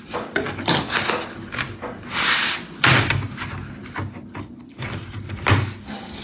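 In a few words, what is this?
pry tool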